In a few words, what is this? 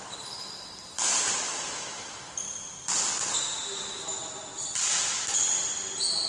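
badminton racket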